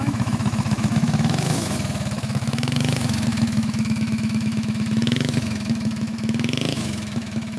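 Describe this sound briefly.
Junior dragster's small single-cylinder engine running as the car rolls down a driveway, its pitch rising and dipping a few times.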